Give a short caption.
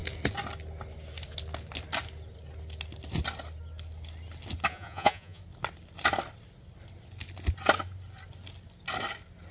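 A shovel digging and scraping into dry, stony soil, a string of short crunching strokes with gravel clinking.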